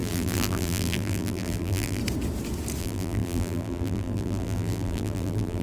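Wood fire of sticks and twigs burning in a metal fire pit, crackling with irregular sharp pops over a steady low rumble.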